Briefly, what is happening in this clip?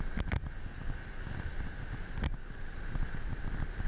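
A vehicle engine drones steadily during a ride, under heavy wind buffeting on the microphone.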